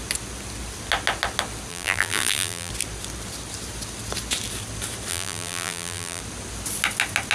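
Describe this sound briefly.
Hands kneading and pressing a large lump of glossy slime, making sharp clicking pops.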